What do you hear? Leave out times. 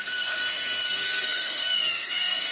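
Handheld electric router running at full speed and cutting wood, a steady high whine with the hiss of the bit in the timber.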